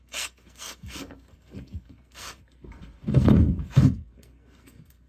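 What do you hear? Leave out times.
A power tool's motor running in stretches with a steady whine, the first run winding down in pitch as it stops. Between the runs come wooden knocks and a few loud thumps.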